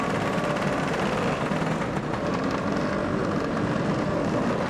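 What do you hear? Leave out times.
A long procession of classic two-stroke Lambretta and Vespa scooters riding past one after another, their small engines running continuously with a rapid rattling exhaust beat.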